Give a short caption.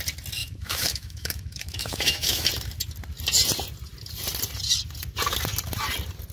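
Dry twigs and brush rustling and crackling in uneven bursts, over a steady low hum.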